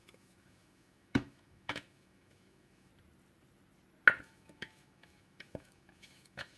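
A kitchen utensil tapping and scraping against the food processor bowl and a stainless steel tray as shredded vegan meat floss is emptied out: a few sharp clicks, the loudest about four seconds in, then a run of lighter ticks.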